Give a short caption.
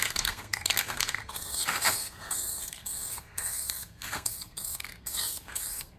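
Red leather dye being sprayed onto a leather car seat in light coats.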